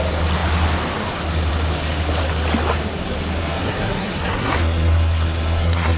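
Beach ambience: surf washing over a steady low engine hum, with a few faint clicks.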